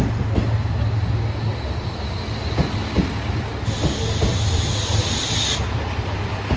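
Limited express diesel train rolling slowly into a station platform: a steady low engine hum, with scattered wheel clicks over the rail joints. A hiss of compressed air sounds for about two seconds halfway through.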